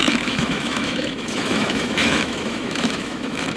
dry bush beside Pedernales river: texas
17 April 2009, 03:22